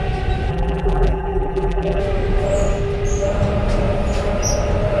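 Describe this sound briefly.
Suburban electric train running at speed, heard from inside the carriage: a steady rumble of wheels on track with whining tones from the traction motors, their pitch shifting a few times.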